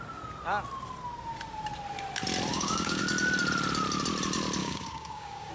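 A siren wailing: a single tone slowly falling, then sweeping quickly back up about two seconds in and falling slowly again. While it rises and peaks, a louder rush of rough noise sounds for about two and a half seconds.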